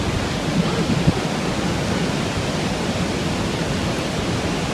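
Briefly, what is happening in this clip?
Steady, even rush of water pouring through open spillway gates.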